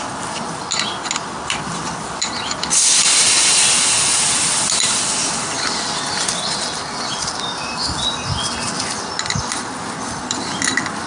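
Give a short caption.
Irregular small metallic clicks and clinks of hand tools and parts against a motorcycle's front brake caliper as it is reassembled.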